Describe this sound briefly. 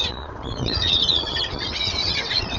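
A flock of gulls calling nonstop while being fed, many short, high, wavering cries overlapping one another.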